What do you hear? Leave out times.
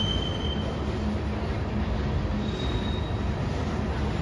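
Steady rumble of CSX covered hopper cars rolling past on steel wheels.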